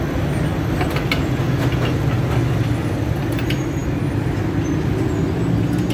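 Steady low mechanical hum with scattered sharp clicks and knocks.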